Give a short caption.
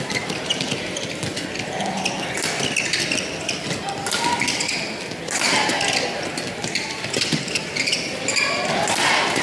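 Badminton rackets striking a shuttlecock again and again in a long doubles rally.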